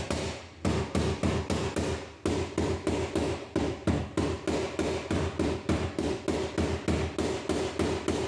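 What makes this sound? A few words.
hammer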